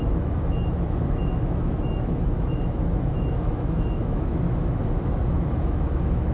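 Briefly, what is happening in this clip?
Steady loud rumble and roar of the berthed ferry Hamayu's engines and machinery running.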